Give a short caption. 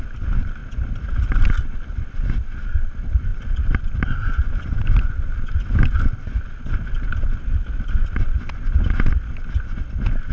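Mountain bike rattling down a rough dirt singletrack, with a constant low rumble and wind buffeting the microphone.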